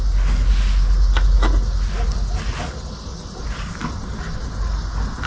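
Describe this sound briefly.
Crickets trilling in one steady, high-pitched, unbroken chorus, with scattered sharp crackles throughout.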